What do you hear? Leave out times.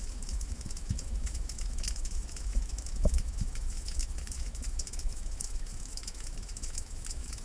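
Underwater ambience picked up by a camera in its waterproof housing: a constant crackle of tiny clicks and hiss over a low rumble.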